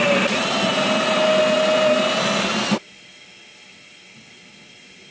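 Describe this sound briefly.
Cordless drill spinning a stepped pocket-hole bit through a Kreg jig into plywood.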